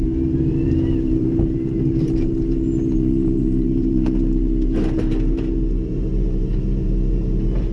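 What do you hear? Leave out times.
Engine of a CNG Freightliner M2 garbage truck heard from inside the cab, running steadily with a deep hum.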